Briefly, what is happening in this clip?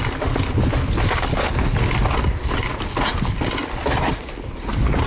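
Mountain bike descending a dirt trail at speed: the bike rattling and clattering over the bumps in many quick knocks, over a steady low rumble of wind on the handlebar camera's microphone.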